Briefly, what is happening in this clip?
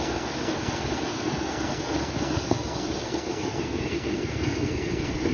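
Water gushing at full flow from an electric pump station's outlet pipe and churning through a muddy channel: a steady, heavy rushing with no breaks.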